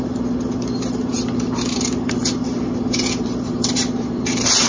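Kitchen knife paring the skin off a raw potato: faint, irregular scraping strokes of the blade, with one louder rasp near the end. A steady low hum sits underneath.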